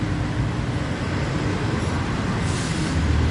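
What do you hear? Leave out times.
Urban street traffic: cars and taxis passing close by, engines running and tyres on the road in a steady rumble.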